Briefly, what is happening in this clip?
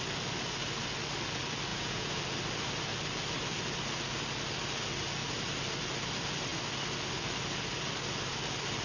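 Large vertical band sawmill running, its blade sawing lengthwise through a big trembesi (rain tree) log as the carriage feeds it, cutting a 10 cm thick slab. The noise is loud and steady.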